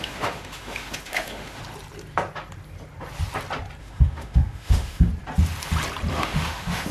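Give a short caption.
Water splashing and trickling in a stainless steel sink as handfuls of puha (sow thistle) are washed and drained to rinse out sand and dirt.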